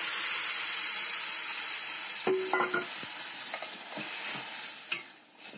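Coconut milk poured into a steel pot of hot, oil-fried pulao rice, sizzling loudly as it hits the hot grains while a wooden spoon stirs. The sizzle dies down about five seconds in, leaving a few knocks and scrapes of the spoon against the pot.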